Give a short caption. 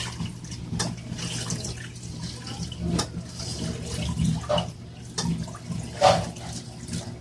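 Reef aquarium water trickling and splashing unevenly, over a steady low hum.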